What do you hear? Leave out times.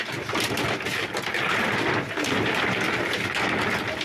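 Large plastic sheet crackling and flapping in gusty wind as it is handled, in uneven surges with wind buffeting.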